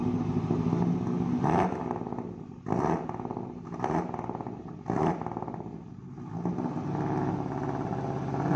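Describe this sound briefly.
Toyota Kijang engine revved through a newly fitted aftermarket header and dual-tip exhaust, loud.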